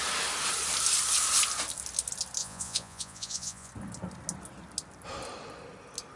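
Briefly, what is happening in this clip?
Garden hose spray nozzle blasting water against a truck's tyre and wheel well.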